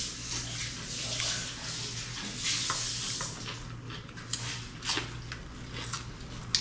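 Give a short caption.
Sounds of eating a meal: scattered small clicks and clinks of plates and utensils over a steady low hum.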